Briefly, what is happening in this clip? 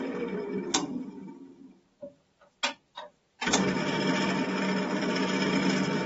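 Wood lathe running with a square red cedar box blank spinning on its chuck.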